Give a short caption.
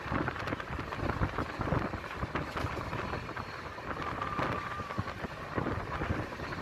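Wind rush and rattling of a fast-moving vehicle heard at an open window.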